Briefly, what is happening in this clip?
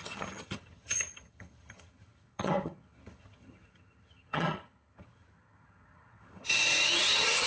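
An angle grinder cuts into the steel tooth shank of an excavator bucket, the spot where worn and missing teeth are being replaced.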